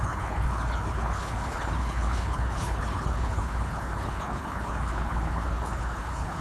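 Outdoor background of a steady low rumble, with faint, scattered high chirps of small birds.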